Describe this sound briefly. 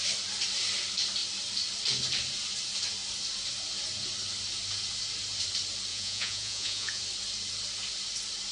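Chopped onion, garlic and coriander frying in hot mustard oil in a kadai, sizzling steadily, with a steel ladle stirring and clinking against the pan.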